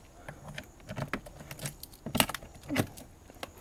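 Keys jangling and a lock clicking as a key is worked in the lock of a metal exterior storage hatch, followed by the hatch door being opened: a few light, separate clicks and knocks, the strongest a little past the middle and about three seconds in.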